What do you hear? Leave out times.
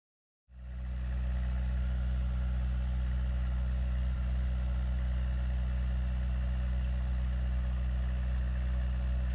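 High-clearance tractor engine running at a steady speed as the machine drives along crop rows, close to the microphone.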